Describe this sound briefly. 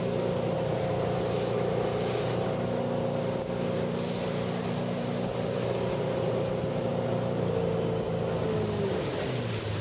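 Ski boat's engine running steadily at towing speed, with water rushing along the hull.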